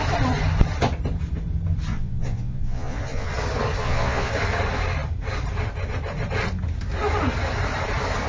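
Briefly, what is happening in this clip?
Sheet steel on a hand sheet-metal bender scraping and rattling as it is handled.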